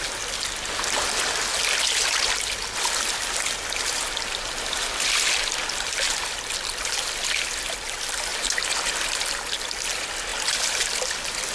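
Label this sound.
ocean waves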